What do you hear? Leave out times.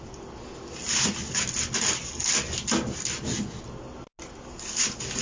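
Kitchen knife shredding a head of white cabbage on a wooden cutting board.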